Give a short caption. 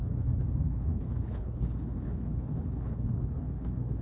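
Steady low hum and rumble inside an N700 series Shinkansen passenger car at a station platform.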